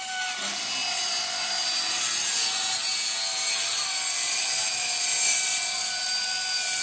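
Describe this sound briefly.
Handheld electric circular saw running and cutting through pine boards, a steady motor whine with the rasp of the blade in the wood.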